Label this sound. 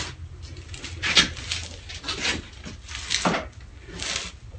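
handling noise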